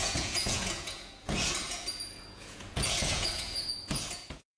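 Strikes landing on a hanging heavy punching bag, each hit followed by the clinking ring of its metal hanging chain, several hits about a second apart. The sound cuts off abruptly near the end.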